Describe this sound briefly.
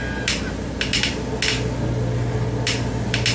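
About ten sharp clicks at uneven intervals from the push button of a Clearview FPV goggle receiver module being pressed to step through its menu, over a low steady hum.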